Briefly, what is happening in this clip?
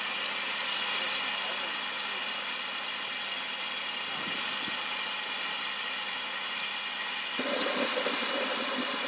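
Steam locomotive standing at the platform, hissing steadily as steam escapes.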